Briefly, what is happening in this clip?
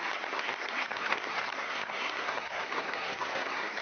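Sustained audience applause, a dense, steady clatter of many hands clapping.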